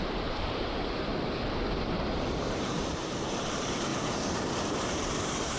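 Ocean surf breaking and washing up the beach, with wind rumbling on the microphone. The hiss of the wash grows stronger about a third of the way through.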